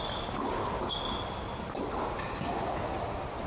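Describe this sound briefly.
Tennis balls struck by rackets and bouncing on a hard court, sharp pops spaced through a rally, with high-pitched squeaks of tennis shoes on the court surface.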